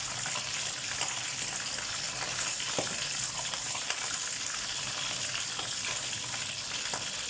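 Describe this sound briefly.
Flying fish deep-frying in a pan of hot oil: a steady, dense sizzle with occasional scrapes and taps of a slotted spoon turning the fish.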